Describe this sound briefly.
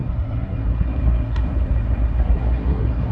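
Amtrak Cascades passenger train's air horn blowing at a grade crossing over ringing crossing bells.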